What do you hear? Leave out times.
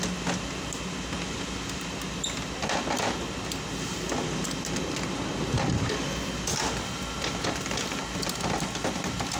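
Irregular plastic clicks, knocks and rattles as parts inside an opened Kyocera ECOSYS M6630 colour laser printer are handled and the drum units are lifted out, over a faint steady hum.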